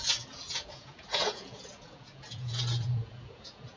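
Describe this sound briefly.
Foil baseball-card pack wrapper being torn open and crinkled by hand.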